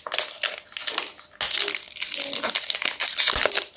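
Foil wrapper of a Pokémon card booster pack crinkling and tearing as it is pulled open by hand, with a short pause about one and a half seconds in.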